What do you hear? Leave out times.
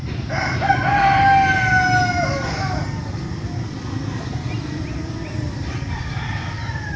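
Rooster crowing.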